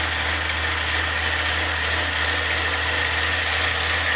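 Farm tractor's diesel engine running steadily under load as it works the field with a rear-mounted tillage implement: a constant low drone with a faint steady whine above it.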